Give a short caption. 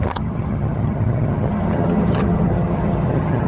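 A motor running steadily with a low hum, joined by a few faint clicks.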